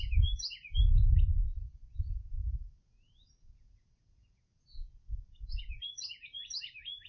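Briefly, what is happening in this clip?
Birds chirping: two clusters of quick high chirps.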